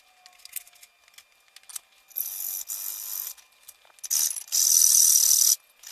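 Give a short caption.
Hand file rasping back and forth in a rectangular cutout in a thin sheet-metal enclosure, enlarging the hole to fit a power inlet.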